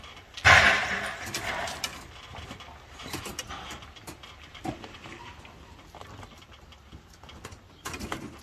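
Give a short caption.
Leafy branches rustling and shaking with scattered knocks and snaps as a person works up in a tree tying a nest box in place.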